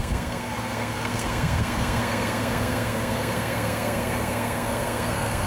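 Steady outdoor background noise with a constant low hum, like distant machinery or traffic, and a brief high chirp about five and a half seconds in.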